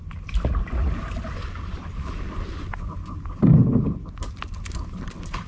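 Canoe pushing into dry brush: a loud knock against the canoe about three and a half seconds in, then dry branches and twigs snapping and scraping along it in quick sharp clicks toward the end.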